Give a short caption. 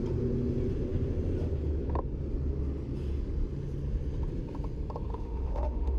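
Road traffic heard from a moving bicycle.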